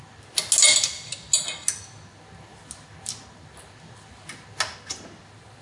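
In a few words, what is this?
hand tools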